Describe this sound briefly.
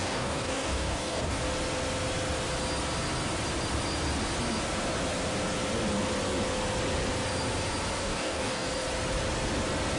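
Extremely loud, heavily distorted, over-amplified audio: a constant wall of harsh noise at full volume with a few faint steady tones buried underneath, with no change throughout.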